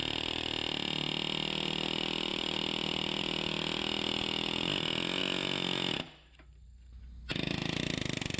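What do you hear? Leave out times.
Pneumatic palm nailer hammering rapidly against a rust-seized tractor PTO shaft.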